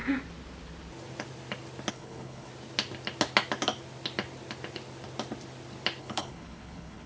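Wooden spoon clicking and tapping against a glass mixing bowl as rice, bulgogi and sesame oil are stirred together: irregular sharp clicks, thickest about three to four seconds in. A brief knock comes just after the start.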